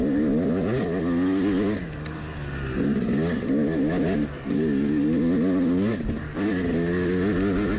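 Yamaha 250 two-stroke dirt bike engine being ridden hard, its pitch climbing and falling over and over as the throttle is worked through the gears. It eases off briefly several times, about two, four and six seconds in.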